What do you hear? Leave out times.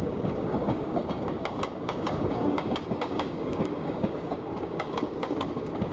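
Indian Railways sleeper-class passenger coaches rolling past at close range. Steel wheels give a steady rumble on the rails, with a continuous rapid clatter as they cross rail joints.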